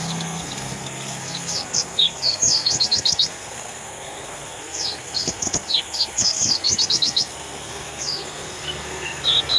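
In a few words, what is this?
white-eye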